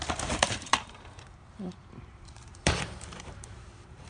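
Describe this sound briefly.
Plastic DVD cases and cardboard being handled.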